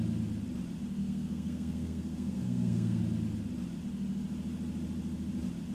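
Car engine running at idle with a low exhaust note, swelling twice, about three seconds apart.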